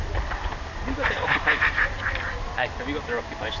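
Low rumble of wind on the microphone, strongest at the very start and then easing, under faint voices in the background; a single spoken "yeah" comes at the end.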